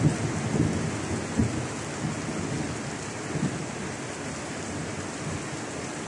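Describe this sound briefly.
Heavy rain falling steadily.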